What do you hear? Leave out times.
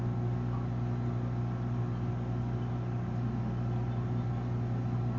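Steady low electrical hum with a constant hiss from the reef aquarium's running pumps, unchanging throughout.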